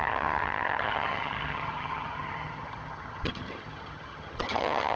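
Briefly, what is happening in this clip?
Reloadable artillery shells firing from a mortar tube.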